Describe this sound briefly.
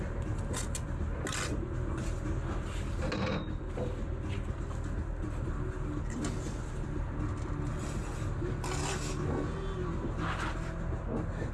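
Steel brick trowel working bricks and mortar, giving several sharp clinks and knocks.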